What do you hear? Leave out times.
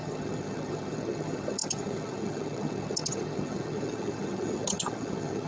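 Computer mouse button clicking in quick pairs.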